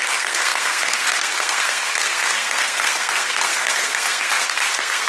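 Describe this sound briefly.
Audience applauding.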